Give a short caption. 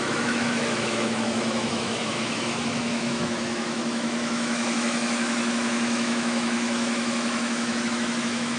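Steady machinery hum: a constant low drone with a few fixed tones over a broad hiss, unchanging throughout.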